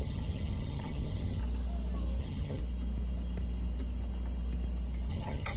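Refrigerator compressor running with a steady low hum, its system holding about 5 psi on the low side after a refrigerant recharge. A short sharp click comes near the end.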